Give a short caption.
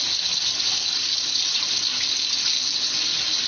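Tap water running steadily into a sink, with hands rinsing under the stream.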